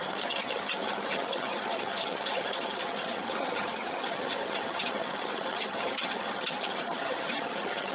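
Toothpick clicking and scraping against the inside of a small plastic cup while stirring a thick toothpaste-and-Vaseline paste: scattered faint ticks over a steady hiss, the sharpest two about six seconds in.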